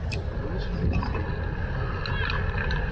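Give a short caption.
Riding noise from a moving bicycle: a steady low rumble with scattered clicks and rattles.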